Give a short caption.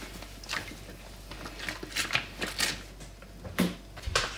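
A sponge soaked in soapy floor-cleaner solution being squeezed over and over, the liquid squelching and splashing out in irregular bursts, with drips falling between squeezes.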